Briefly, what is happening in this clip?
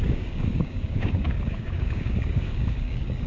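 Wind buffeting the action camera's microphone on a moving mountain bike, with scattered knocks and rattles from the bike on a rough trail.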